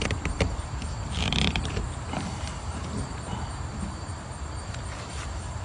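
A few faint clicks and one short scrape, about one and a half seconds in, from a metal hand tool prying at the bent plastic rim of a polyethylene water tank.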